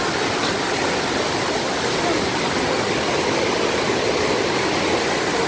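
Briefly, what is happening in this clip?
Steady rush of a waterfall, river water cascading over broad rock shelves.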